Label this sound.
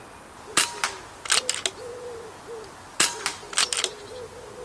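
air rifle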